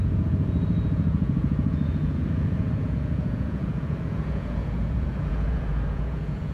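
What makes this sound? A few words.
motor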